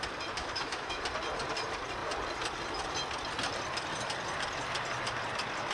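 10¼-inch gauge miniature locomotive running on its track with a small guard's van in tow: a steady running noise with many short, sharp clicks from the wheels passing over the rail joints.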